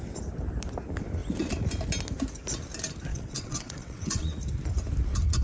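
Wood campfire crackling, with irregular sharp pops over a low rumble.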